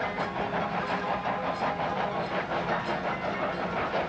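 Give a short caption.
Steam locomotive running, with steady rhythmic chuffing and hissing steam.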